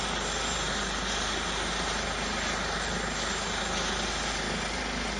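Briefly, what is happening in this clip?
Airbus H145 helicopter running on the ground with its rotors turning: a loud, steady whine and drone from its twin turboshaft engines and rotors, holding even throughout.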